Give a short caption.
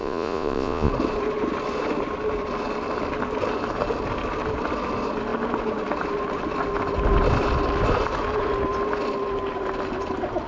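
Sur-Ron X electric dirt bike riding at low speed on a dirt trail: its electric motor gives a steady whine that drifts gently up and down in pitch with speed, over a rough rushing noise of tyres on dirt.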